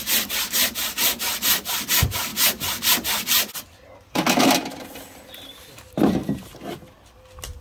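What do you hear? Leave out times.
Hand saw cutting through a dry wooden branch in quick, even strokes.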